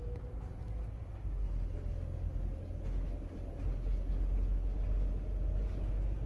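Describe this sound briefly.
Diesel bus engine and road rumble heard inside the passenger cabin as the bus pulls away and gathers speed, with a faint whine slowly rising in pitch.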